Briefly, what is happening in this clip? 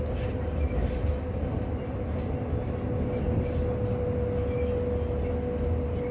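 Electric bus traction motor whining at one steady pitch while the bus cruises, over low road and body rumble heard from inside the cabin.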